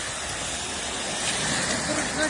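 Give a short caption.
Steady rush of small waves washing on a pebbly shore, with a low rumble.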